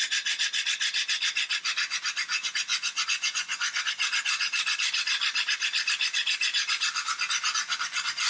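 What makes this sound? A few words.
sanding block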